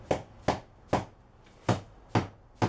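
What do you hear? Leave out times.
Electric drill boring deeper into the mace's ball.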